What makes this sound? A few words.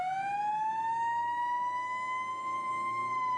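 siren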